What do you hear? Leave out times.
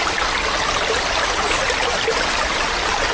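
A small stream flowing steadily: an even rush of running water with fine trickling flickers through it.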